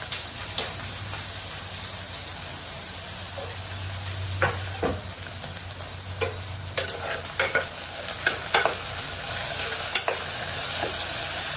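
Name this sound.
frying food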